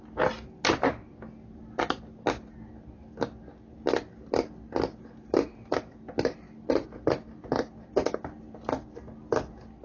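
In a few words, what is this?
pop-it toy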